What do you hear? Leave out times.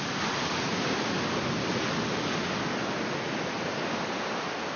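Heavy surf breaking on the shore.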